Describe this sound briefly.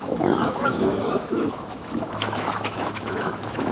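Wild boars grunting as they root and feed on acorns, with sharp little clicks of acorns being crunched and chewed.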